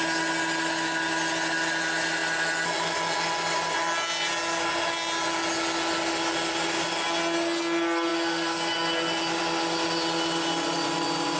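CNC router spindle running with a wide surfacing bit, skimming the spoilboard flat: a steady whine over a hiss of cutting, shifting slightly in pitch a few times.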